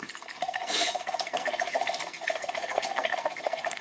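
A paintbrush swirled and rattled fast in a glass water pot, clicking rapidly against the jar so that the glass rings steadily, with a brighter splash about a second in: the brush being rinsed out before a new colour.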